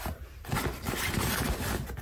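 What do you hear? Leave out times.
Backpack zipper being pulled in several strokes, with fabric rustling as the bag is handled.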